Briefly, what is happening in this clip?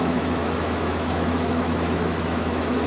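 Cabin noise aboard a Hiroshima Electric Railway 800-series streetcar: a steady hum with a low drone and a few higher tones over an even rumble, and a few faint high ticks.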